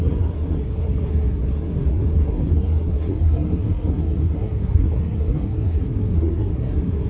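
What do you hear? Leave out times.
Steady low rumble of a bus's engine and tyres heard from inside the cabin.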